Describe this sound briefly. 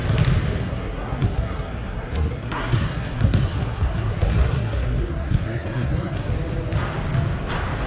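Several basketballs bouncing irregularly on a hardwood gym floor, with chatter of voices in the large hall.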